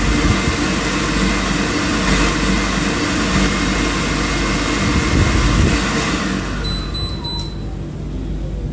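The blower fan of an RV tankless water heater runs steadily while the burner fails to light. The hiss fades out about three quarters of the way through, and the controller then beeps twice as it raises an E5 fault, the sign of a failed ignition that here points to a faulty air pressure switch.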